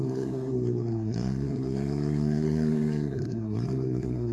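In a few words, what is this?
car engine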